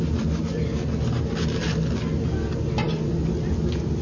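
A large knife sawing lengthwise through a crusty bread loaf, with a few short crackling scrapes from the crust, over a steady low background rumble.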